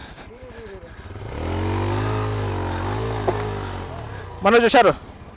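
Single-cylinder adventure motorcycle ticking over with an even thump, then revved hard under load for about two and a half seconds as it climbs over a rocky step, the revs rising and then falling away. Near the end, a short loud shout.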